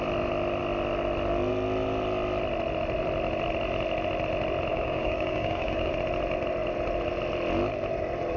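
A 1977 Puch Pinto moped's small two-stroke engine running under way, its pitch shifting a couple of times and rising briefly about seven and a half seconds in, over a steady rush of riding noise.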